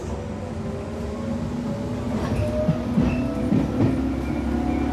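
Tobu 8000 series electric train heard from inside the passenger car as it pulls away from a station: the traction motors' whine rises in pitch as the train gathers speed, with a few sharp clacks of the wheels over rail joints about three to four seconds in.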